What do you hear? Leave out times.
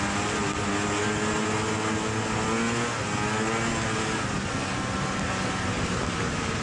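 Snowmobile's two-stroke engine running at a steady trail-riding speed, heard from the rider's seat.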